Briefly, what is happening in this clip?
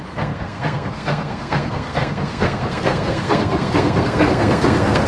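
Steam locomotive Speyerbach approaching and passing close by with its train of vintage coaches.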